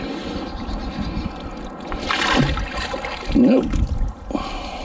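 Canal water splashing and trickling as a magnet-fishing magnet is hauled through the water on its rope, with two louder splashes about halfway through.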